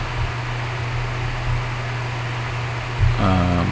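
Steady hiss with a low, even hum: the background noise of a home voice recording, with a tiny click just after the start. A man's voice starts again near the end.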